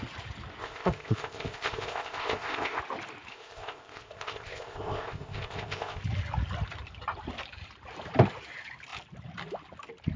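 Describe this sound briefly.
Water sloshing and splashing against a small fishing boat's hull, with scattered knocks and thumps and wind buffeting the microphone.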